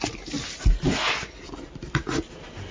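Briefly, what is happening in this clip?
A cardboard tablet box being opened and handled by hand: irregular scraping, sliding and tapping of cardboard, with scattered sharp clicks.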